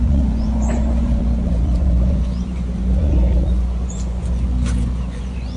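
Steady low hum of a distant engine, with a few short high bird chirps and a single sharp click about four and a half seconds in.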